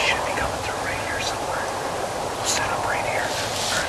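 A man whispering in two short spells, faint against near silence.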